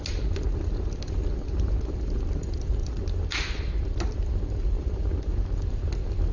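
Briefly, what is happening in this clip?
Campfire burning.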